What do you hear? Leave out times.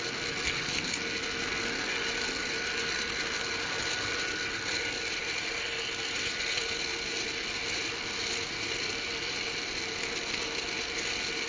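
H0m model train running, picked up close by a small camera riding on a wagon: the steady whir of the locomotive's electric motor and gearing, with an occasional faint click of the wheels on the track.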